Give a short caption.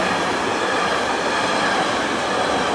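Freight train hauled by a Class 186 electric locomotive passing close by.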